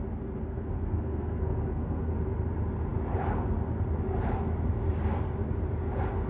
Soundscapes > Urban
A Car Driving While Cars Pass
A car driving while other cars pass. Recorded in Yeovil, Somerset, UK using a Google Pixel 9a phone.
Car, cars, driving, passing, road, roads, street, traffic